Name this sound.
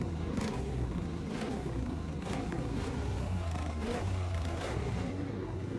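motorcycle engine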